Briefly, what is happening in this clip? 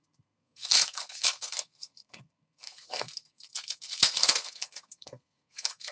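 Foil hockey card packs being torn open and crinkled by hand, one after another.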